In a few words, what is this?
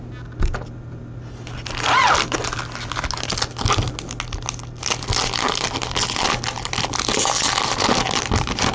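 foil packs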